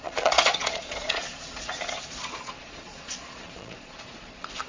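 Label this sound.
packet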